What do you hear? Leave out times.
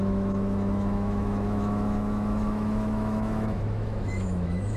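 BMW race car engine running hard at racing speed, holding steady revs.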